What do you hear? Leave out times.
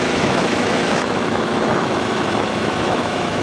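Small 190 cc Honda petrol engine running steadily under load, driving a rotating sweeper brush that throws snow, with the ATV's engine running too.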